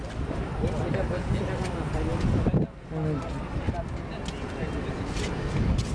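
Indistinct voices of people talking over a steady low rumble, with a brief dip in level just before three seconds in.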